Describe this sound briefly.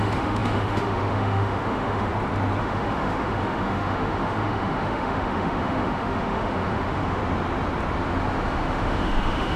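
City street traffic.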